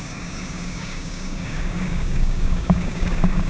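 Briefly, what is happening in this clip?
Motorboat running at towing speed, its outboard engine's drone mixed with wind buffeting the microphone and water rushing past the hull.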